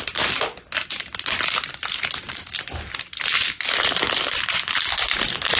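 Foil booster-pack wrapper of a Digimon Card Game pack crinkling and tearing as it is ripped open by hand, in irregular bursts, with the loudest rip near the end.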